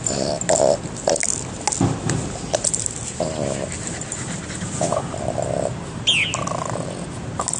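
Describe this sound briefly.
Dogs at play, with a Bouvier des Flandres puppy among them, making short low vocal sounds again and again, mixed with scattered sharp clicks.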